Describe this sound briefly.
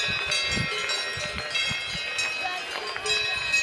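Many cowbells ringing at once from a grazing herd of cows, their clanking tones overlapping unevenly.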